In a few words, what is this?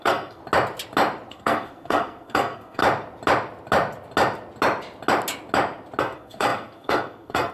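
mallet and chisel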